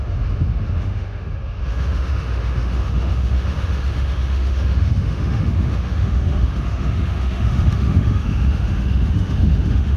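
Engine of a medium-duty bucket truck running as the truck drives slowly across the lot, with a steady low rumble.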